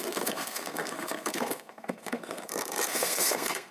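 Cardboard box being opened at its end flap and a plastic-covered packaging insert slid out of it: a run of rustling, scraping and small clicks, louder about two and a half to three and a half seconds in.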